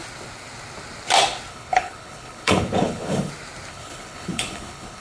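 Pliers clicking and knocking against a crisscross spring hose clamp and the parts around it in an engine bay: a few sharp clicks spread over several seconds, the loudest about one and a half seconds in.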